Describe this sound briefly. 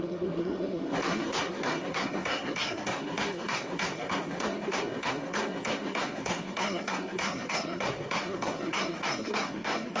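Red-hot steel of a sword blade being forged under a power hammer.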